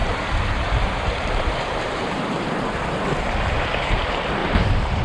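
Steady rushing of a rocky stream, with wind buffeting the microphone in an uneven low rumble.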